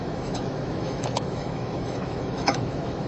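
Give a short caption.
Small Phillips screwdriver backing out the screws of an arc lamp housing's backplate: scattered faint clicks and ticks of the bit and screws, irregularly spaced, over a steady background hiss.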